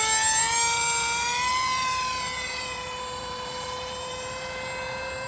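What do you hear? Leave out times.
RC model plane's 2830 brushless electric motor and 7x4.5 pusher propeller whining in flight.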